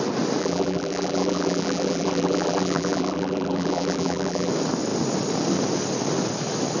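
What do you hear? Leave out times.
Steady rushing noise of a mountain bike riding downhill on packed snow: wind buffeting the microphone, with the tyres hissing over the snow.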